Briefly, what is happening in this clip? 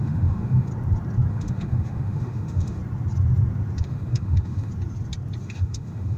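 Car cabin noise while driving: a steady low rumble of engine and tyres on the road, with scattered light ticks and clicks.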